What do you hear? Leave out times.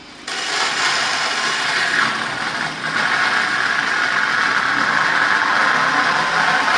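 Maxgrid band saw running.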